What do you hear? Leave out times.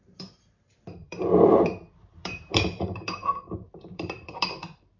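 A metal spoon clinking and scraping in a ceramic bowl while stirring.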